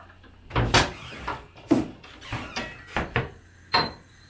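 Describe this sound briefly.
Kitchen handling sounds: cupboard and fridge doors opening and closing, with dishes and glasses knocked and set down.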